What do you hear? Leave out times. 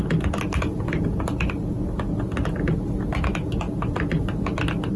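Steady, fast typing on a Mizar 60 60% mechanical keyboard fitted with Gateron Yellow linear switches, with KTT Sea Salt Lemon switches on the outer keys and a Koala switch under the space bar: a dense, uneven stream of key clacks. Its owner thinks it sounds weird.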